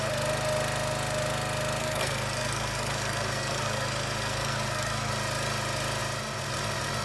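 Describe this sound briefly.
The small gas engine of a Huskee 22-ton log splitter running steadily.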